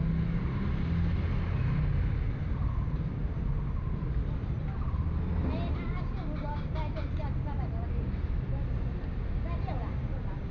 In the corner of the park, Community-based park, Traffic Sound, A group of people chatting, Binaural recordings, Zoom H4n+ Soundman OKM II